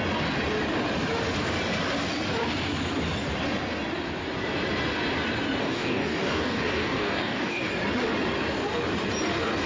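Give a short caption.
Loaded covered grain hopper cars of a freight train rolling past a level crossing: a steady rumble of steel wheels on the rails, with occasional brief wheel squeal.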